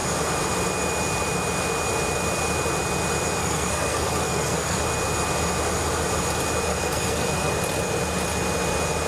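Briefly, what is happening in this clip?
Cessna 208B Caravan's Pratt & Whitney PT6A turboprop engine and propeller running steadily, heard from inside the cabin: a loud drone with a steady high-pitched turbine whine over it.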